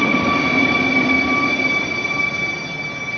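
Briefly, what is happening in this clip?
Electric multiple unit train, a Stadler FLIRT, moving along the station track: rail rumble under a steady high-pitched whine.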